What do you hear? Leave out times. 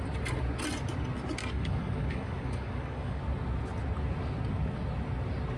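Steady low background hum, with a few light clicks and taps from handling a guitar string and tools over a bowl-back mandolin's top.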